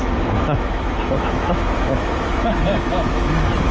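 Steady low rumble of machinery running in a scrapyard, with faint voices over it.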